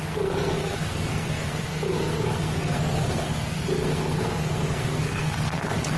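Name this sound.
cat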